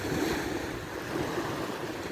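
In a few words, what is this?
ocean waves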